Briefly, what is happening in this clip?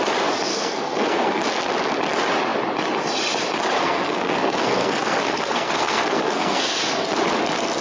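Fireworks going off without a break: a dense crackle of many bangs and firecracker reports.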